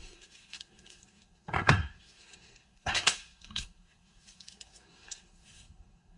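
Metal parts of a rusty three-jaw lathe chuck being handled, with small clinks and two louder knocks about one and a half and three seconds in as jaws and bolts are moved and set against the chuck body.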